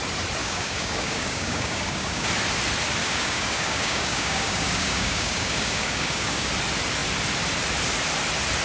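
Steady rain falling, a constant even hiss that turns a little brighter about two seconds in.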